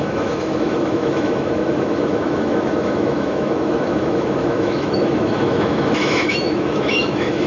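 Interior running noise of a DB Class 643 Talent diesel multiple unit under way: a steady drone from the moving railcar and its wheels on the rails, with a few short light clicks about four and a half to six and a half seconds in.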